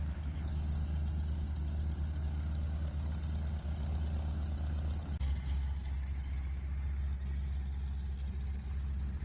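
A Boeing Stearman biplane's 450 hp Pratt & Whitney R-985 radial engine running steadily at low power while the plane taxis, with a deep, even rumble that shifts slightly about five and a half seconds in.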